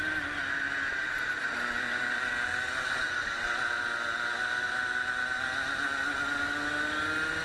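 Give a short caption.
Racing kart engine heard from an onboard camera, its pitch climbing along the straights and dropping back into the corners again and again.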